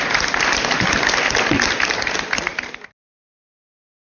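Audience and panelists applauding, a dense patter of many hands clapping that thins and fades over about three seconds, then cuts off suddenly.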